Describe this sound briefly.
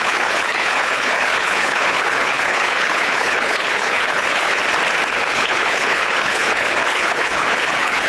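Congregation applauding steadily inside a large church.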